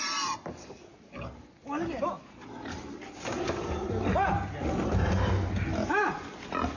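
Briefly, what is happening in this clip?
Domestic pig squealing loudly while being driven with a stick.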